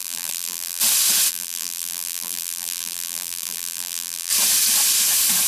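Diced tomatoes sizzling in hot oil in a granite-coated nonstick wok over high heat, stir-fried with wooden chopsticks. The steady hiss is broken by light taps about twice a second.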